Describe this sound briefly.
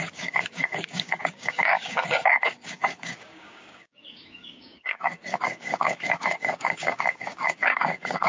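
Stone roller grinding cumin, ginger and red chillies into a wet paste on a flat grinding stone (sil-nora): rapid, rhythmic scraping strokes of stone on stone. The grinding comes in three bouts.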